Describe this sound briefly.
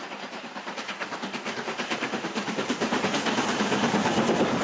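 LMS Stanier Class 5 ('Black 5') 4-6-0 steam locomotive 45379 approaching and passing close beneath with a train.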